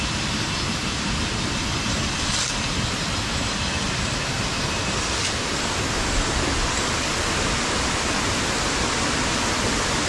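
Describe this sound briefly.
Steady hiss of a forest stream running over stones.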